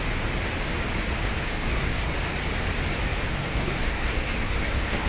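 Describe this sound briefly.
A loud, steady hiss fills the whole stretch without change. A small bird chirps faintly and high-pitched a few times over it.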